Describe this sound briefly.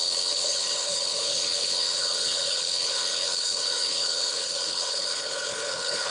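A bowl gouge cutting into a spinning zelkova plate on a wood lathe, a steady rasping shear as shavings peel off, over the whine of the lathe.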